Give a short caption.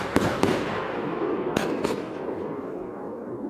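Firework cake (battery) firing a sequence of shots.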